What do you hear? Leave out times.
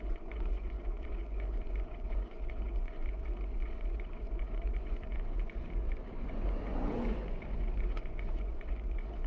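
Wind rumbling on the microphone of a camera carried on a moving bicycle, over steady road noise.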